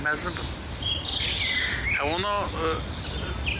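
A man talking, with small birds chirping in the background: short high phrases about a second in and again near the end.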